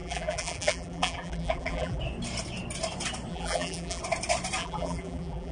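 Close-up eating sounds: quick, irregular clicks and crackles of chewing and of fingers picking food out of a metal tray.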